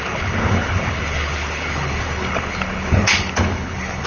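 Thin plastic fish bag being handled over a plastic cup: a few light crinkles and clicks and one sharp plastic click a little past three seconds in, over a steady low hum.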